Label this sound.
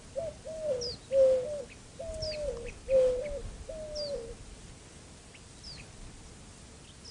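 dove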